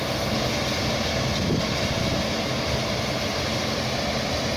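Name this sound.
combine harvester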